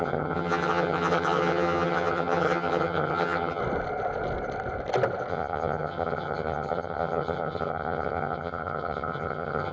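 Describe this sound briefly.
Mountain bike ridden over a dirt singletrack, heard through the rider's camera.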